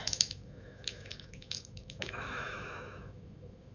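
Handling noise from small corked glass bottles being held up and moved in the hand: a few faint clicks and taps, then a soft rustle a little past halfway.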